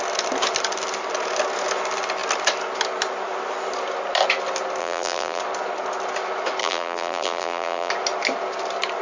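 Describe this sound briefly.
Small metallic clicks, taps and scrapes of hand tools and metal fittings as the 10mm nuts on the air-con pipes are undone and the pipes are worked out of the condenser, over a faint steady hum. The clicks are scattered.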